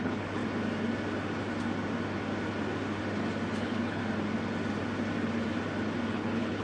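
Gas heater running steadily: an even hiss with a low, constant hum beneath it.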